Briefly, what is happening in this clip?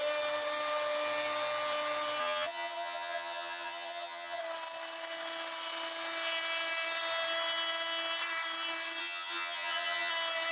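Makita compact trim router running and cutting into a wooden board, its motor whine steady but stepping in pitch a few times over the noisy hiss of the bit chewing through wood, with two brief dips in level.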